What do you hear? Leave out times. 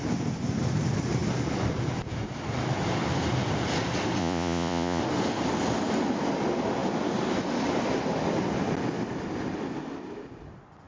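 Container wagons of an intermodal freight train rolling past close by: a steady loud rumble and clatter of wheels on the rails.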